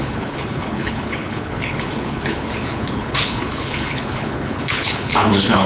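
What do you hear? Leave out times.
Close-miked eating of corn on the cob.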